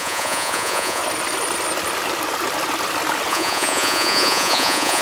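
Small stream running steadily, water trickling and splashing over rocks, growing a little louder near the end.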